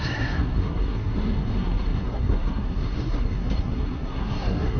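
Wind rushing over the microphone of a camera on a moving road bike, making a steady low rumble.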